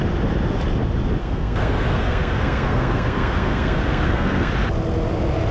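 Loud, steady wind rushing over a bike-mounted camera's microphone on a fast road-bike descent, with a low rumble of road noise beneath. The hiss brightens abruptly about one and a half seconds in and drops back about four and a half seconds in.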